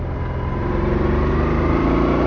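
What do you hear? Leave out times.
Honda ST1300 Pan European's V4 engine heard from a microphone under the seat, pulling hard as the motorcycle accelerates up through the gears.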